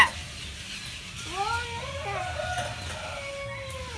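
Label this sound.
myna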